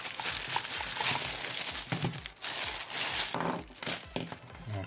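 Thin clear plastic bag crinkling and rustling with many small crackles as hands open it and pull a small plastic protein skimmer out.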